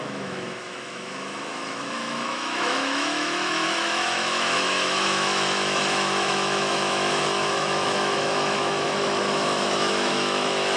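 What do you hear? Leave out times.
Gasoline engine of a Dodge street-class pulling truck working at full throttle under the load of the sled.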